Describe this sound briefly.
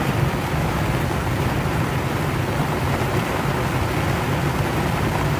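Heavy tropical rain falling steadily, a constant even hiss without let-up.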